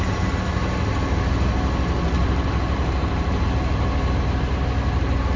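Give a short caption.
Heil garbage truck's engine running steadily: a low rumble with a faint steady whine above it.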